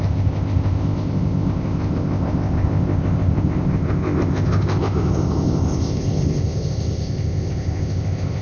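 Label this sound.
race car engine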